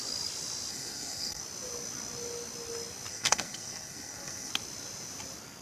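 A faint, steady, high-pitched chorus of insects, with a couple of sharp clicks about three and four and a half seconds in.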